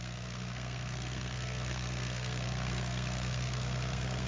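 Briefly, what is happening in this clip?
Avro Lancaster's Rolls-Royce Merlin V12 piston engines running steadily with their propellers turning, a low engine drone under a broad rush of propeller wash.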